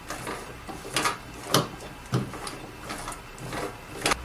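Domestic sewing machine stitching slowly through thick layers of webbing and fabric, a stitch at a time: a series of separate clicks and knocks, roughly two a second.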